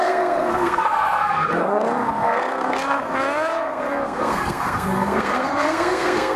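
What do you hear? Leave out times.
Ford Mustang drift car's engine revving up and down again and again as it holds a slide.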